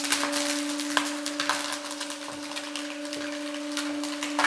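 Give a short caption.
Hydraulic press running with a steady hum while it crushes an X-lite motorcycle helmet. The helmet's shell and visor crack and snap in many irregular sharp clicks as the load builds.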